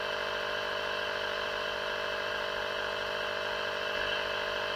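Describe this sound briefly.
Small 12-volt air compressor running steadily while inflating an old tractor tire, its motor giving an even, unchanging drone.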